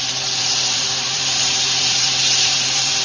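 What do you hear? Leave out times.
New York strip steaks sizzling in a hot grill pan.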